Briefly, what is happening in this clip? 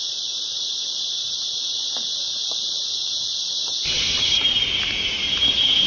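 A steady, high-pitched drone of forest insects.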